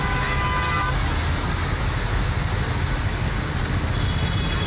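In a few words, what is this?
vehicle horn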